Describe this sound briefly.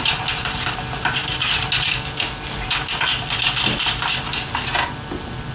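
Rapid light clicking and scraping of thin copper wire being bent and pinched around metal bolts inside a plastic box.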